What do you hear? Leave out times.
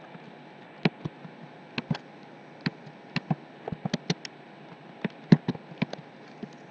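Computer keyboard keys clicking irregularly, singly and in quick little clusters, over a steady faint hiss.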